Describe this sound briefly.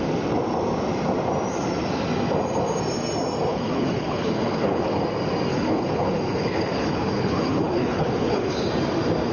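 London Underground 1995 Stock tube train arriving from the tunnel and running into the station, its wheels rumbling loudly and steadily on the rails as it brakes.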